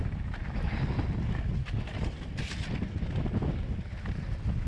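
Wind buffeting the microphone while a mountain bike rolls fast down a muddy trail, its tyres running through mud with irregular clicks and rattles from the bike. A short hiss comes about two and a half seconds in.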